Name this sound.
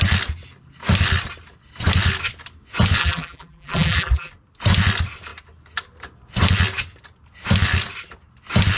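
pit bike engine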